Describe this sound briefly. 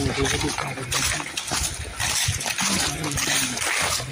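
Footsteps of several people walking through dry fallen leaves, an irregular run of crunches and rustles, with faint indistinct voices.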